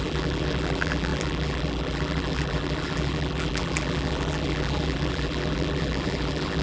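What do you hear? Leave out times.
Diesel railcar idling as it stands at a station, a steady low engine hum.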